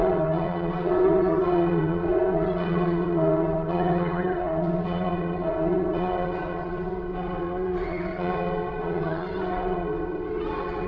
dortmund, schwarze brüder street, church bells
church bells of the probstei church in the evening followed by sounds of children playing on the nearby city playground
soundmap nrw - social ambiences and topographic field recordings